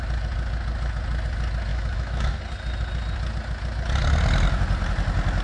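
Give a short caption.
Tractor engine running steadily at low speed.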